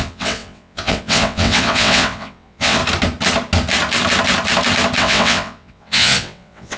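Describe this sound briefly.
Groma Modell T manual portable typewriter being typed on: rapid clacking of keystrokes and typebars striking the platen, in long runs with short pauses between them.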